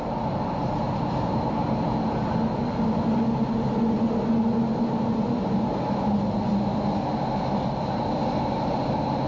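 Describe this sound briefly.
Kyoto Municipal Subway Tozai Line train running through the tunnel, heard from inside the car: a steady loud rumble of wheels and running gear with a faint high steady whine.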